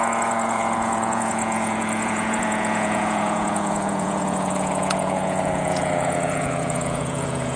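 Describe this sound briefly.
ELA-07 autogyro's engine and pusher propeller droning as it flies past overhead.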